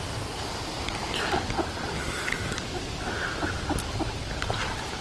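Ducks on a pond, faint: a few soft, short calls and scattered sharp ticks, the loudest tick about two and a half seconds in.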